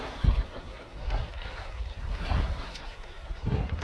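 Canoe running through fast, shallow river water: water rushing along the hull, with several low thumps and a few knocks.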